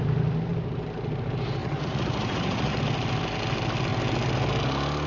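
Gladiator 9.8 boat outboard motor running steadily during its break-in, its engine note shifting about four and a half seconds in.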